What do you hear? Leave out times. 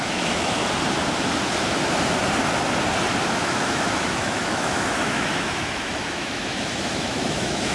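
Sea surf and wind.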